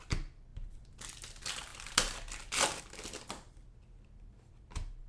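Foil trading-card pack wrappers and cards being handled, crinkling in several rustling bursts over the first three and a half seconds, then a single soft click near the end.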